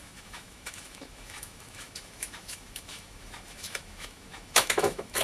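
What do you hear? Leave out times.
Paper insulation being peeled and torn off copper transformer winding wire by gloved hands: faint rustling and crackling.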